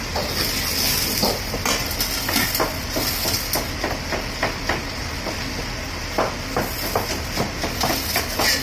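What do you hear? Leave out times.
Chinese cleaver chopping on a cutting board: sharp, irregular knocks, several in quick succession at times, over a steady low hum.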